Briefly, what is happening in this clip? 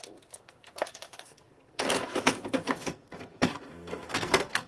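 VCR's tape-loading mechanism taking in a VHS cassette: a few light clicks.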